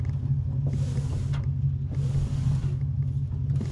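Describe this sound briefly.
An engine idling steadily with a low hum.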